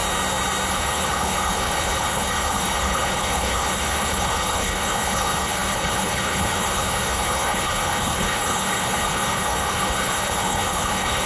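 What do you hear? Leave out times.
Electric heat gun running steadily, its fan and airflow making a constant hiss with a high whine.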